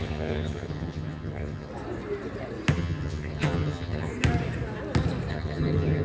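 A basketball bounced on a hardwood gym floor: a single bounce at the start, then five steady bounces about three-quarters of a second apart through the second half.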